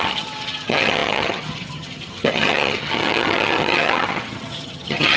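Shovel scooping and scraping wet concrete mix on a concrete floor, in repeated strokes with sharp scrapes about a second and two and a half seconds in.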